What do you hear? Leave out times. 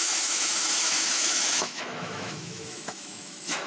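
Truck-mounted steam-cleaning carpet wand working: a loud, steady hiss of spray and vacuum suction as the wand head is drawn across the carpet.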